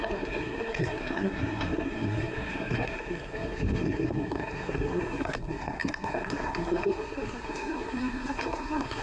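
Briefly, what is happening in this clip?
Underwater ambience of an underwater hockey game, picked up by a camera under the water: steady bubbling and churning water from players' fins and exhaled bubbles, with scattered sharp clicks and knocks of sticks and puck on the pool floor.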